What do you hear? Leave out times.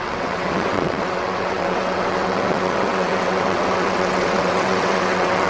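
An engine running steadily over a broad rushing noise.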